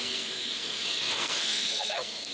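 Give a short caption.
Cars passing on a wet road, their tyres hissing and swelling as each goes by, with several short chirping bird calls over it.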